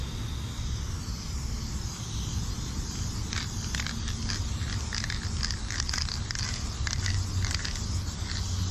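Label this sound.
spray can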